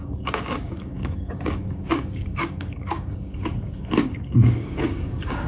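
Irregular small crunching clicks, roughly two a second, with a louder thump and a short rustle near the end.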